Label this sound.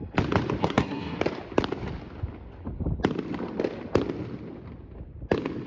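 fireworks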